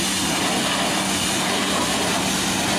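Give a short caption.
Pressure washer running steadily: a constant motor hum under the hiss of the high-pressure water jet spraying onto a side-by-side's body and tyres.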